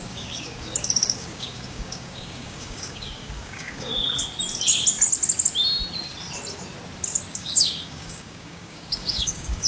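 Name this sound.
bird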